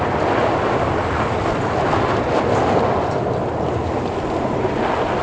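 A car's tyres rolling slowly over a gravel and rock road, a steady crunching rumble, with wind buffeting the microphone.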